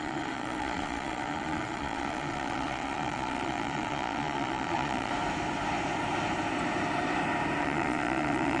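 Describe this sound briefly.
Case IH Quadtrac 540 tracked tractor's engine running under steady load while pulling a six-furrow plough through the soil: a steady drone that fades in and grows gradually louder as the tractor approaches.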